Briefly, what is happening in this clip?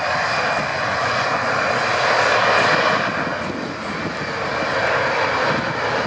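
Airbus A320's CFM56-5B turbofan engines running at taxi power as the jet taxis and turns.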